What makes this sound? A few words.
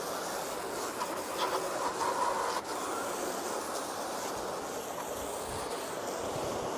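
hiss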